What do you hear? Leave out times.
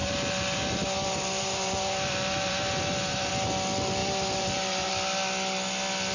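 Small two-stroke engine of a gas-powered hedge/string trimmer running steadily at high speed.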